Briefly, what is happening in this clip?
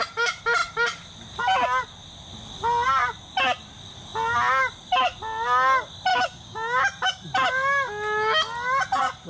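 Canada geese honking and clucking in quick, overlapping series of short calls, each rising and falling in pitch, over a steady high-pitched drone.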